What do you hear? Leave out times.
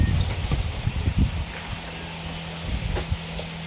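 Irregular low knocks and thuds from a heavy carved wooden door being unlatched and pushed open and people stepping through, over a steady low hum.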